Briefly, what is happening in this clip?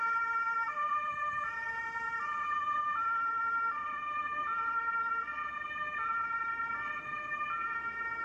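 Two-tone emergency sirens of several fire-brigade and rescue vehicles on a run, sounding together. Their alternating high-low notes overlap out of step.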